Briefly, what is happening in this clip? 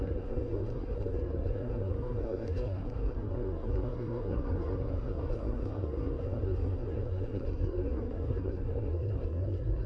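Steady freeway traffic noise of cars and trucks passing in the lane beside a bicycle on the shoulder, under a loud, deep rumble of wind on the bike-mounted microphone. A few faint clicks are heard now and then.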